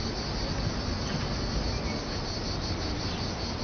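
Insects chirring in a steady, high-pitched outdoor chorus over a faint low background rumble.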